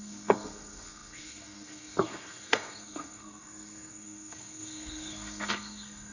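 Outdoor ambience of insects with a steady high whine and short bird chirps, broken by about four sharp knocks of tools on a wooden workbench.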